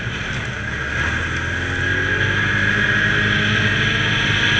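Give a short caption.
ATV engine running under way on a gravel trail, with tyre and wind noise on the microphone.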